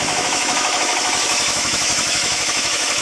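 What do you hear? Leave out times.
Engine-driven circular sawmill blade ripping a teak beam.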